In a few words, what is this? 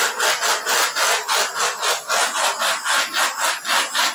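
scraping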